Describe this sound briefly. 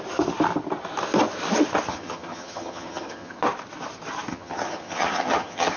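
Cardboard box and packaging being handled: irregular rustling, scraping and light knocks as the packing insert is lifted out of the box.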